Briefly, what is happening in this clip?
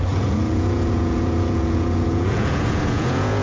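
Dragster engine running with a steady low rumble.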